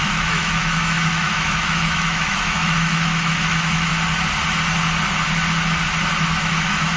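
Steady airliner cockpit noise while taxiing slowly to the gate: a constant low hum with an even hiss over it, from the idling engines and the flight-deck equipment fans.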